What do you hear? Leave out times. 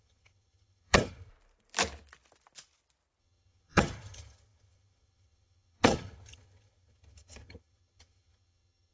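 Chopping strokes into a hollow tree trunk.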